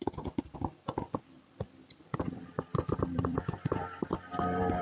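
Stylus tapping and scratching on a tablet screen during handwriting: an irregular run of short, sharp clicks. From about two seconds in, a steady hum of several held tones sits under the clicks.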